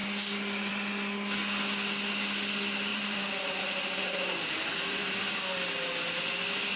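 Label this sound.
rotary tool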